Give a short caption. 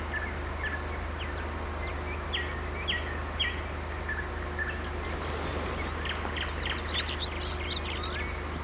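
Songbirds calling and singing: scattered short chirps and quick trills, some of them fast runs of repeated notes, over a steady low hum.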